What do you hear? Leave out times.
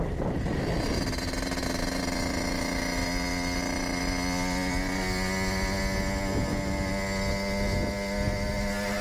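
Generic Trigger SM 50's 50cc two-stroke engine with an aftermarket Turbokit exhaust, ridden at steady high revs over wind rush on the microphone.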